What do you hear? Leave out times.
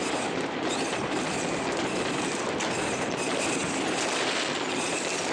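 Dense, unbroken crackling and banging of many fireworks going off all over a city at once, blended into a steady rumble. Several whistling fireworks cut through it, each whistle falling in pitch.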